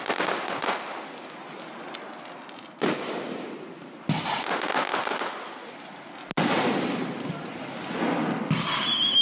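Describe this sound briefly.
Aerial fireworks shells bursting: about six sharp booms, each with a trailing rumble, and two runs of rapid crackling pops.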